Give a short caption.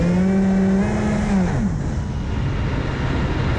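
A multirotor drone's 2212 1400KV brushless motors spinning 8x6 APC propellers, heard from the onboard camera with wind rush. The motors hold a steady hum that shifts in small steps.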